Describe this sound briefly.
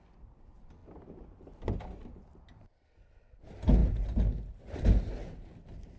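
A series of dull knocks and thumps.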